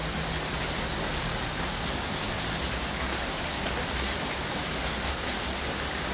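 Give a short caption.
Steady rain falling, an even hiss of drops that holds at one level throughout.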